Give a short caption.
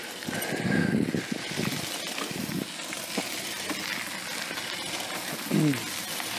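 Bicycle tyres rolling over a dry dirt road, with scattered small crunches and clicks of grit under steady rushing noise.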